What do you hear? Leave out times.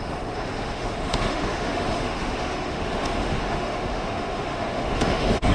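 Riding noise of a folding bicycle on a paved road: steady wind rumble and tyre hum, with a few louder rattling knocks over bumps.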